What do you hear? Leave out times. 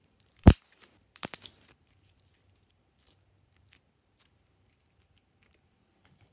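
Gold glitter slime squeezed and stretched by hand: scattered sticky crackles and small clicks.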